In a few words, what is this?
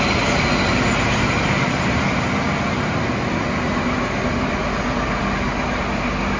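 train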